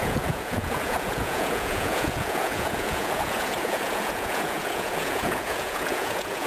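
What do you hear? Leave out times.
Water rushing and splashing along the hulls of a 17 ft Windrider trimaran under sail.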